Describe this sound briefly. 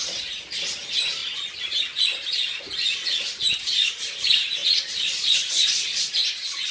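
Budgerigars chattering steadily, over wing-flapping and splashing as a budgie bathes in a small dish of water.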